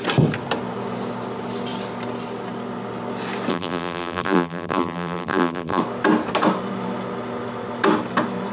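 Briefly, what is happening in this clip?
Steady hum from the running 1970s Zenith solid-state stereo console with its 8-track deck on, overlaid by irregular clicks and knocks of the machine being handled.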